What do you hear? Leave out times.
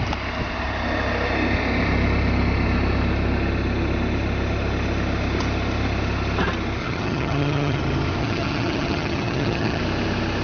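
A homemade tractor's engine runs steadily, driving a hydraulic log splitter, while its ram forces logs onto the wedge and the wood cracks and splinters apart.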